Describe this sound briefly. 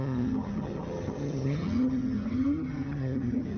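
A drifting car.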